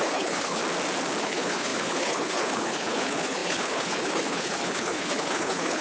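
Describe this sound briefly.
Steady aircraft cabin noise in flight: an unchanging rush of engine and airflow noise with a faint constant hum underneath.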